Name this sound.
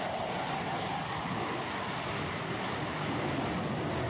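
jet engine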